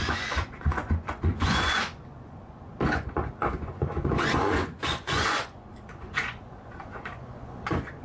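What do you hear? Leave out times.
Cordless drill-driver run in about half a dozen short bursts, its motor whine rising in pitch as it spins up each time, backing out screws while the old inverter system is taken apart. Small clicks of handling come between the bursts.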